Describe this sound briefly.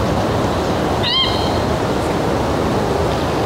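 Birds calling over a quiet outdoor background.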